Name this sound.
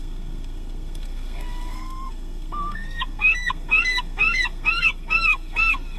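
bird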